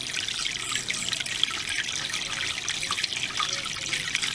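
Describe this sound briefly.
Three-tier garden fountain running, water trickling and splashing steadily from the tiers into the basin.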